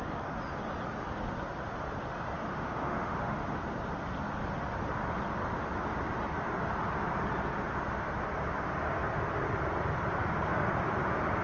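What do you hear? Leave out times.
Double-headed steam train, LNER A1 Pacific 60163 Tornado piloting GWR King class 6024 King Edward I with 14 coaches, running at speed. Its steady rumble grows gradually louder as it approaches.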